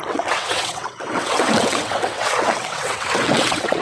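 Shallow water sloshing and splashing unevenly as someone moves through a flooded field of straw stubble.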